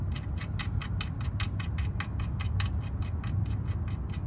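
Ratchet wrench clicking in a fast, even rhythm, about six clicks a second, as the oil pan's drain plug bolt is turned back in.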